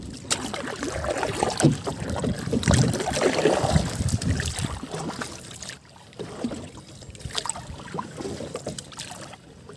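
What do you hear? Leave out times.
Sea water lapping and slapping against the hull and outrigger of a small outrigger boat drifting at sea. It comes in irregular, uneven surges.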